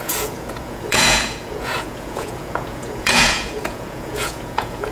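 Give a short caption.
Garlic cloves being smashed under the flat of a steel cleaver on a bamboo cutting board.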